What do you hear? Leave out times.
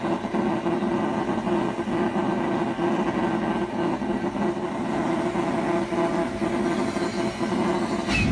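SR S15 class two-cylinder 4-6-0 steam locomotive No. 847 pulling a train away from a stand, heard from the first carriage.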